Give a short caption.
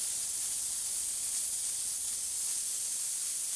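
High-pressure water jet from a DEKTON DK-HPW3500W industrial pressure washer blasting old, hardened cement off a concrete surface: a loud, steady hiss.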